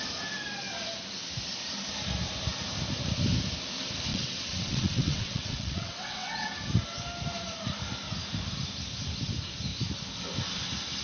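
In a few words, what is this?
animal call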